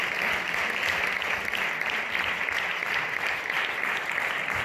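Theatre audience applauding steadily as the performers walk on stage.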